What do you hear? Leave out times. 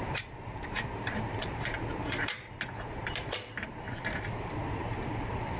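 Clicks and knocks from handling a Mastech MS2128A clamp meter: the dial and buttons being worked and test-lead plugs pushed at its input jacks.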